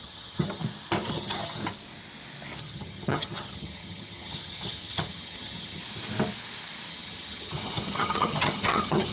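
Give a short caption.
Sweet potato paste sizzling in an enamel pot as a silicone spatula scrapes and stirs it to dry it out over low heat.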